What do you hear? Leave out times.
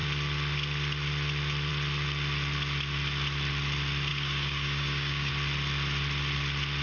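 Cessna 172's piston engine and propeller running steadily in cruise flight: a constant deep hum with an even rush of airflow over it.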